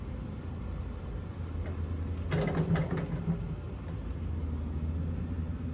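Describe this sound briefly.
Cat 320D hydraulic excavator's diesel engine running steadily under hydraulic load as the machine slews its upper structure and works the boom and bucket.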